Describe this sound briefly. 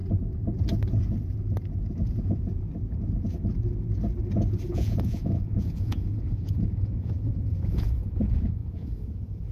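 Car interior noise while driving: a steady low rumble of road and engine, with faint scattered clicks and rattles.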